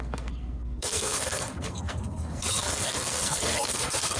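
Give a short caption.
Garden hose spraying water onto a wooden deck.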